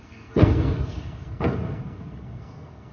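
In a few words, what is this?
thump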